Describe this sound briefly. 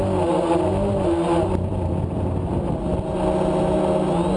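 Quadcopter's electric motors and propellers heard from its onboard camera: a loud, steady multi-tone buzz.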